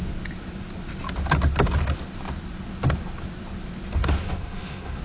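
Typing on a computer keyboard: a handful of separate keystrokes, with a quick run of them about one and a half seconds in.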